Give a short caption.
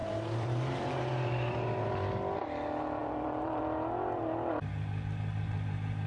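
BMW M5 F10's twin-turbo V8 through a Meisterschaft aftermarket exhaust, held at a steady idle.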